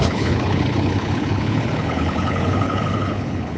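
An SUV's engine and tyres on the road as it passes close by and pulls away, the sound easing slightly near the end.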